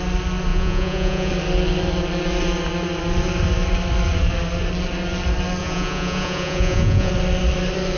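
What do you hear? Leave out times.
DJI Phantom 3 quadcopter's propellers whirring in a steady hover-and-cruise hum, its pitch shifting slightly now and then as the motors change speed, with wind buffeting the microphone.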